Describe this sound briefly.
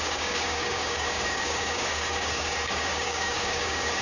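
Steady running whir and hum of an Elmo FP-C Dual 8mm film projector playing back Super 8 film, with a low hum, a couple of thin steady tones and an even hiss.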